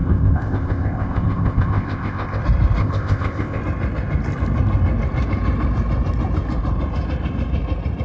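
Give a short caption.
Wind buffeting the microphone in a low, uneven rumble.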